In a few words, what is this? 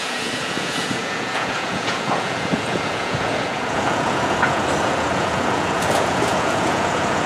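construction site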